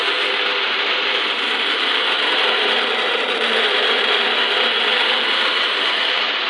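Electric meat mincer running steadily while grinding kofta mince and spice masala through its plate: an even motor hum with a mechanical grinding rattle.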